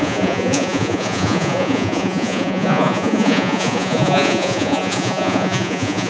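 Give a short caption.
Indistinct murmur of many voices in a busy computer room, with scattered clicks and taps of keyboards and mice.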